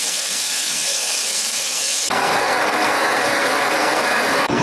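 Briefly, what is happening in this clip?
CNC milling machine cutting steel plate with flood coolant: a steady hiss of spindle, cutter and coolant spray.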